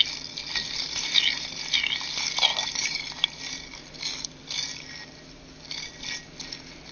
Sound effects > Human sounds and actions
Stirring ice in water
Stirring thin icy shards in a glass of water
cubes, ice, liquid, shards, stirring